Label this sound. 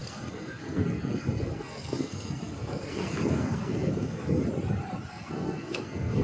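wind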